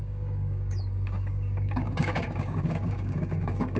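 Volvo EC55B mini excavator's diesel engine running steadily, with the bucket scraping and knocking against wet mud and ground for the second half.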